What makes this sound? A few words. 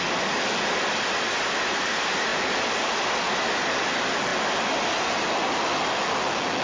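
jet engine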